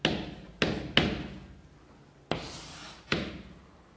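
Chalk tapping and scraping on a blackboard as words are written: three sharp taps in the first second and a half, a longer stroke about two and a half seconds in, then one more tap. Each dies away with a short echo.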